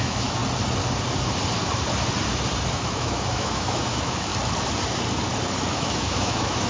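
High-pressure car-wash spray wand jetting water onto the bay floor: a steady hiss of spray with a low hum underneath.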